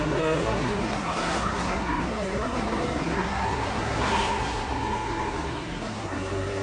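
Stock-car V8 engines at full throttle running side by side, several engine notes rising together. The tires squeal in the middle as the cars rub against each other, with two short bursts of scrub about a second and a half and four seconds in.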